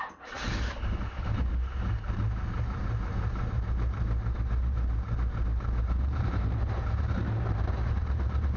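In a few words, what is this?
car engine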